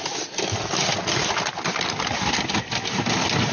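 Rustling and many irregular sharp clicks of movement and handling inside a car cabin as a person climbs into the seat beside the camera.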